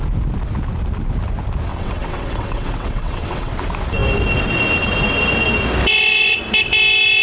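Rumbling road noise from a moving car, then car horns honking from about three and a half seconds in. The honks get loud about five and a half seconds in, as long held blasts with a few brief breaks.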